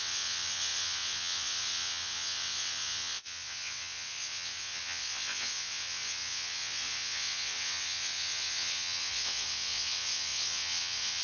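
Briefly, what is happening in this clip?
Beef steaks sizzling in hot oil in a skillet: a steady hiss with small crackling pops.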